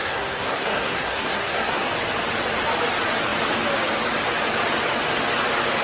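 Loud steady hiss with faint voices under it, which cuts off suddenly near the end and is followed by one short sharp sound.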